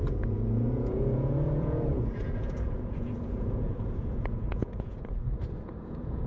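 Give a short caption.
A Mini Cooper S's turbocharged four-cylinder engine, breathing through an aFe Stage-2 cold air intake, and its road noise heard from inside the cabin as a steady low rumble that swells and eases while driving in traffic.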